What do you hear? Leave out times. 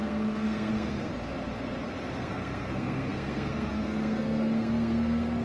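Ikarus 412 city bus heard from inside the passenger cabin while under way: a steady diesel drone with road noise. The engine note climbs a little.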